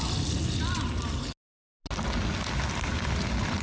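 Steady outdoor background noise with faint voices, broken about halfway through by a half-second dropout to dead silence where the recording was paused, then one sharp click.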